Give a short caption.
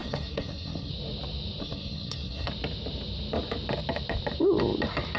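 Light, irregular taps and clicks of small plastic Littlest Pet Shop figurines being picked up, moved and set down on a hard tabletop.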